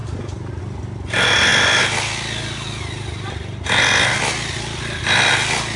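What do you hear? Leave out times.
A 3 kVA inverter generator runs with a steady hum while powering a corded rotary hammer drill. The drill hammers into a concrete paving tile in four short bursts.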